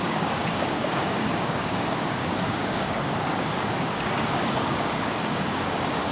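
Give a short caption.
Outdoor ambience of insects buzzing in a steady high drone over a continuous background noise.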